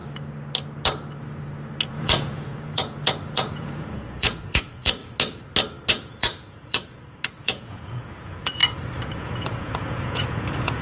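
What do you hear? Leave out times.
A hammer striking a screwdriver set against a steel engine-block freeze plug (core plug).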